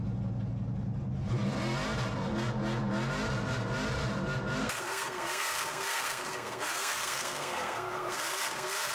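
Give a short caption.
LS V8-swapped Nissan 350Z drift car's engine revving hard, heard from inside the cabin on track. The revs climb and fall repeatedly, and the sound jumps abruptly a few times.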